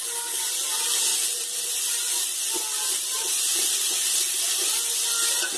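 Chopped onions frying in hot oil in a metal pot: a steady sizzling hiss, with a few soft scrapes of a perforated ladle stirring them.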